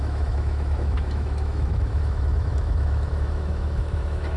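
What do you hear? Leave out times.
Cat 307 mini excavator's diesel engine running steadily.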